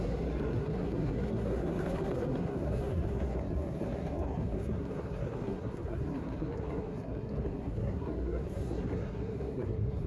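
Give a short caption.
Two New York City subway trains of R62 and R62A cars running on an elevated line.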